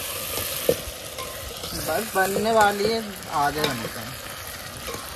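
Steel spoon stirring and scraping a spice masala frying in a steel pot over a wood fire, with a steady sizzle and a sharp knock of the spoon against the pot about half a second in.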